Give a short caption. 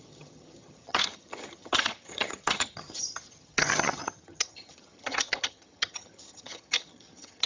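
Fired clay bricks knocking and clinking against each other and the concrete as they are handled and set down.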